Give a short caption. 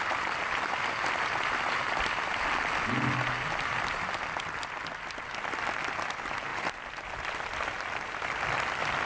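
A large audience applauding steadily after a concert piece.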